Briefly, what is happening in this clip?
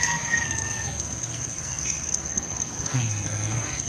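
A steady high-pitched insect trill of crickets, with a rooster crowing faintly a few times.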